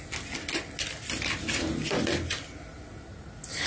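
Oracle cards being shuffled and handled by hand: a few faint, scattered card taps and flicks, the loudest a pair about two seconds in.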